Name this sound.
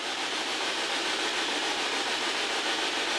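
hiss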